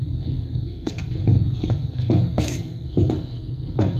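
Steel spoon stirring dry gram flour and spices in a plastic bowl: faint, irregular scrapes and light taps, about two a second, over a low steady hum.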